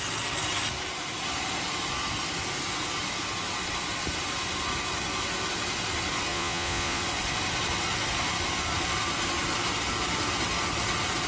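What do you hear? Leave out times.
Homemade band sawmill's steel blade cutting lengthwise through a coconut-palm log.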